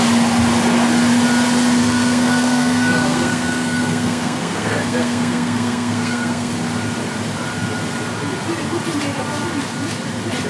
Nida, Lithuania - Supermarket Cleaning
Recordist: Raimonda Diskaitė
Description: Inside the Maxima supermarket. Cleaning machine, people talking and picking up objects off the shelf. Recorded with ZOOM H2N Handy Recorder.